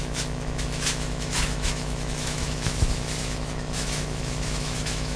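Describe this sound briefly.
Low room tone with a steady hum and faint scattered clicks and rustles.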